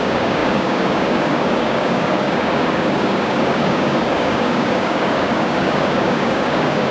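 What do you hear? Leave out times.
Large drum fan running, blowing a steady, loud rush of air.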